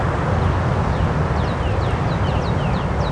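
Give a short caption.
Birds chirping.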